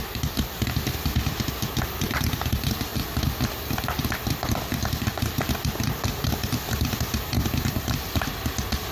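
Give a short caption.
Firecrackers going off.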